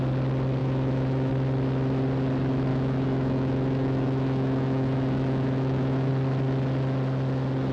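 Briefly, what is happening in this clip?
Small propeller plane's engine running at full power for the takeoff roll and climb-out, a loud, steady drone heard from inside the cabin.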